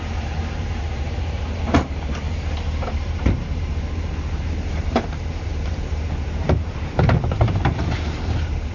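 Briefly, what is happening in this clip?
Steady low mechanical hum, with scattered knocks and clunks as frozen bagged chickens are handled and loaded.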